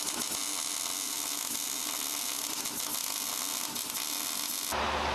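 MIG welding arc crackling and sizzling steadily as the pickup tube is welded onto an engine oil pump, cutting off abruptly about four and a half seconds in.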